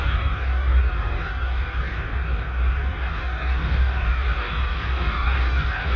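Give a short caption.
A car driving, recorded by a dash camera inside the cabin: a steady low rumble of engine and road noise with an even hiss over it.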